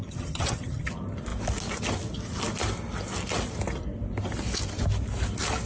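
Hands kneading stiff paratha dough on a metal tray: irregular squishing and scraping strokes, about one or two a second, with a pair of louder thumps about four and a half seconds in.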